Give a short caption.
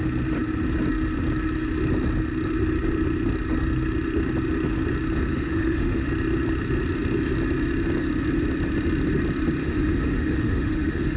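Motorcycle engine running steadily at cruising speed, heard from on board the bike, over a low rumble of wind and road noise.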